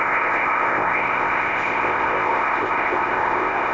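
Shortwave communications receiver in lower sideband being tuned across the 80-metre band: steady static hiss, with faint whistles of signals sweeping past the dial about a second in and again near three seconds.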